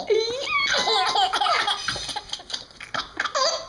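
A baby's belly laughs: a string of high-pitched laughs in several bursts, loudest right at the start.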